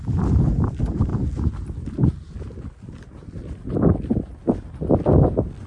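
Wind buffeting the microphone in irregular gusts, with a deep rumble, easing off around the middle and picking up again after about four seconds, over footsteps on short grass.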